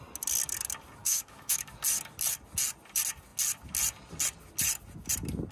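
Hand ratchet with a screwdriver-bit extension clicking in short rasps, about three strokes a second, as it drives the brake disc retaining screw into the rear hub; the clicking stops near the end.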